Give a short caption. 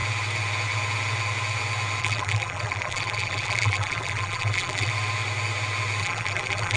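KitchenAid Artisan stand mixer running at a steady speed, driving its meat grinder attachment as chicken breast is fed through with a plunger: an even motor hum with steady higher tones above it.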